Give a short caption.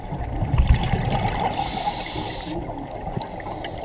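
Scuba regulator breathing heard underwater.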